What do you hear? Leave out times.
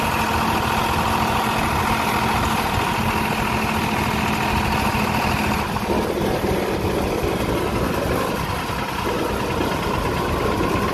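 Tractor's diesel engine running steadily while the tractor drives along.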